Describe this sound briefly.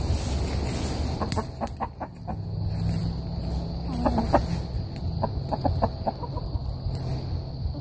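Backyard chickens clucking quietly as they forage.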